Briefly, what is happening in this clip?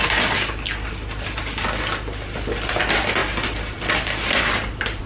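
Rustling and crackling from handling food in paper takeout bags.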